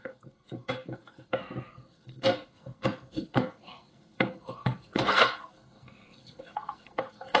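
Irregular small clicks and metal taps as hands work a grounding-wire connector loose from a metal blower housing, with the loudest clatter about four and a half seconds in.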